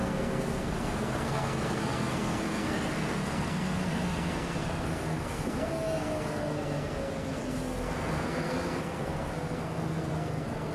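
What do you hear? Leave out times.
Scania L94IB bus's rear-mounted 9-litre six-cylinder turbo diesel running under way, heard from inside the passenger cabin. Its note holds steady.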